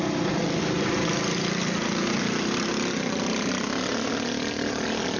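Several minibike engines running at racing speed, their pitch rising and falling with the throttle. One bike passes close about two to three seconds in.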